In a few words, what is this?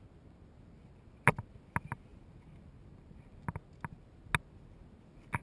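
footsteps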